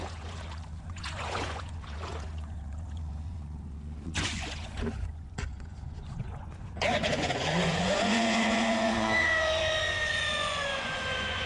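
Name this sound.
RC boat motor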